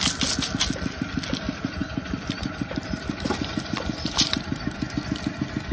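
A small engine idling steadily, an even low chug of about ten beats a second. Two sharp clicks stand out over it, one about two-thirds of the way in and one at the very end.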